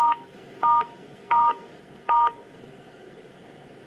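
Four touch-tone (DTMF) beeps from a Panasonic desk phone's keypad, each about a third of a second long and about three-quarters of a second apart. All four are the same pair of tones: the star key pressed four times in a row.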